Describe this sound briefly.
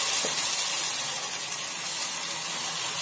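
Tomato dosa batter sizzling on a hot dosa tawa.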